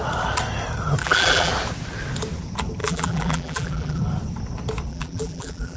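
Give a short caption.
Light, scattered clicks and taps of fingers handling a motorcycle wheel hub and working its wheel bearing.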